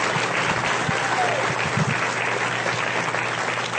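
Audience applauding steadily, easing off slightly near the end.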